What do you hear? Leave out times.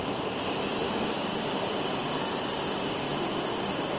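Steady running noise of Shinkansen trains at a platform as the E6 series Komachi, just uncoupled from the E5 series, pulls away, with a thin steady high-pitched whine over it.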